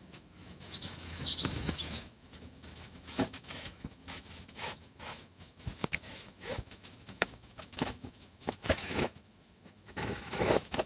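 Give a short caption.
Leather boot sole pressing and grinding cherry tomatoes on a concrete paving slab. Irregular clusters of scuffs, scrapes and soft squelching taps.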